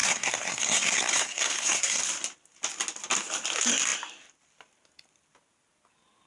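Crinkling and rustling of plastic being handled while powder is measured out. It breaks off briefly about two and a half seconds in and stops about four and a half seconds in, leaving near silence with a few faint ticks.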